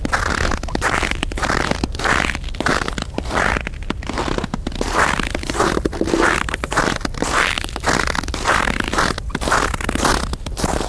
walking on the frozen sea, Parnu Bay
great feeling of walking on frozen waves when its -20C outside